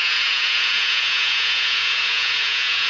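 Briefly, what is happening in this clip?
Sound decoder in an HO scale Norfolk and Western J-class steam locomotive model playing a steady steam hiss through its small speaker.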